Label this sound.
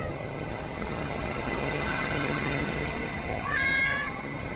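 cat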